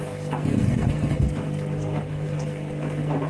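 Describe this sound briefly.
Front-loading washing machine on its final rinse.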